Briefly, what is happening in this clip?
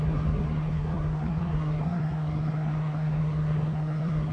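Steady interior noise of a Bombardier Challenger 350 business jet in flight: the drone of its Honeywell HTF7350 turbofans and airflow, with a strong, constant low hum underneath.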